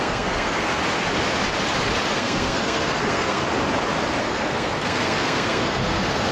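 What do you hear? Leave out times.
Whitewater rapids rushing close around an open canoe, a steady, loud noise of tumbling water.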